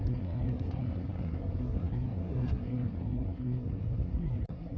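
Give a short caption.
Steady low rumble of a car driving down a snow-covered highway: tyre and engine noise.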